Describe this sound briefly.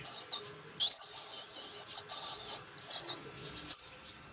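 Rat squeaking: a string of short, high-pitched squeaks, some sliding in pitch, with small clicks between them.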